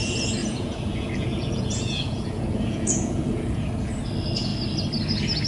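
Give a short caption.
Several small songbirds singing and chirping, with short trills and rising notes, over a low rumbling background noise.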